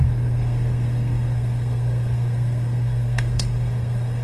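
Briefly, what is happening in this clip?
Push-buttons of a Smok Guardian III vape mod clicking as they are pressed to step through its menu. About nine single, sharp clicks come at uneven intervals over a steady low hum.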